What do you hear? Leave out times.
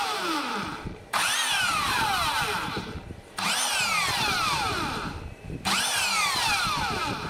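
Ingco electric impact wrench (1/2-inch square drive) run free in short bursts, about five in a row. Each starts suddenly with a high motor whine that falls steadily in pitch before the next pull of the trigger. The wrench is being test-run after repair.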